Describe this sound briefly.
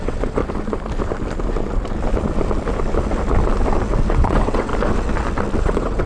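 Mountain bike ridden fast down a dirt singletrack: tyres rolling over dirt and the bike rattling and clattering over bumps, with a steady rumble of wind on the handlebar-mounted camera.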